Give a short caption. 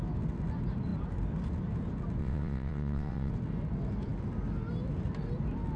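Steady low roar of a Boeing 737-800's engines and airflow, heard inside the passenger cabin on final approach.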